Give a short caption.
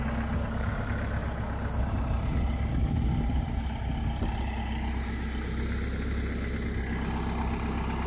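Compact tractor engine running steadily at a low idle, with a couple of faint knocks.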